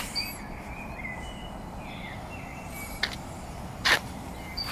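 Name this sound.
bird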